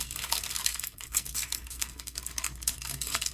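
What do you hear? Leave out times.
Foil wrapper of a trading-card pack being torn open and crinkled by hand.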